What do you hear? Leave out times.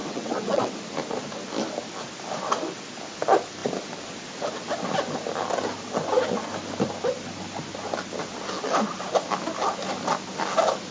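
Latex twisting balloons (long 260 modelling balloons and a round 5-inch balloon) squeaking and rubbing against each other and against the hands as they are twisted and worked together. The sounds are faint, short and irregular.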